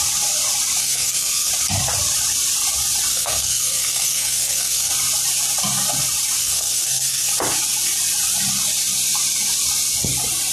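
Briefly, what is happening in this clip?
Breaded corned-beef fries deep-frying in hot oil: a steady sizzling hiss, with a few sharp taps at intervals.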